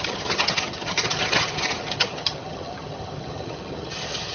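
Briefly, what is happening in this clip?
Kitchen cooking sounds: a run of clicks, clinks and knocks of cookware and utensils.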